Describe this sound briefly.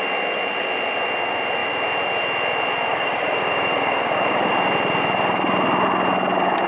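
Sikorsky UH-60 Black Hawk, a four-blade twin-engine helicopter, flying low and approaching.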